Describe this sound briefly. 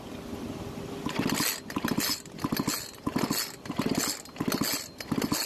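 Echo CS-360T chainsaw's recoil starter pulled repeatedly with the spark plug removed, the engine spinning over freely without compression and not firing.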